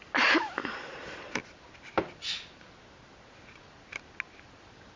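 A short scraping rustle about half a second in, then a few scattered sharp clicks and taps of a cat's paw and claws on a refrigerator door and its magnets.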